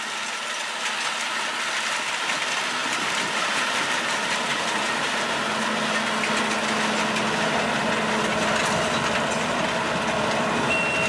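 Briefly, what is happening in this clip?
Engine of a rail tie-gang track machine running steadily, with a continuous clatter of machinery.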